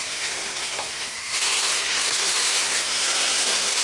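Rustling noise that gets louder about one and a half seconds in and comes in several stretches, with no clear knocks or tones.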